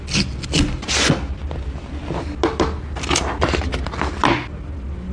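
Hands handling a smartphone's cardboard retail box: a short slide of the box across a wooden tabletop, then a series of sharp taps, clicks and rubs as the box is opened and the inner trays and cable are lifted out. The handling stops about four and a half seconds in.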